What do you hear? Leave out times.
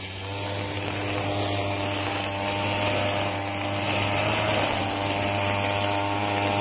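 Small two-stroke brush-cutter engine on a hand-pushed wheeled mower running at high speed as its spinning blade cuts through thick weeds. Its pitch dips briefly several times under the load and climbs back each time.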